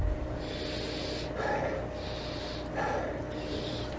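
A man sniffing a glass of hazy double IPA to take in its aroma: two long, faint sniffs through the nose about two seconds apart, each followed by a short breath out.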